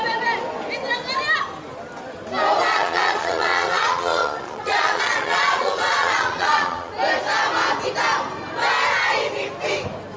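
One high voice shouts a drawn-out call. From about two and a half seconds in, the whole marching troop chants a group yell together in several loud bursts.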